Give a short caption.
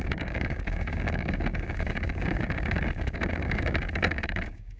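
Power Wheels ride-on toy driving over a concrete sidewalk, heard up close from a camera mounted on it: the steady whine of its electric drive and gearbox mixed with the rattle of its plastic wheels on the pavement.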